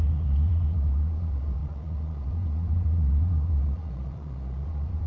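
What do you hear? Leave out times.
A C-130H Hercules's four Allison T56 turboprop engines and propellers running at 100 percent RPM, heard inside the flight deck as a steady low drone with several constant humming tones.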